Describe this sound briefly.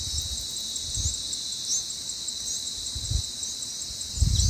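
Steady high insect chorus with many short high chirps over it, and a few low rumbles.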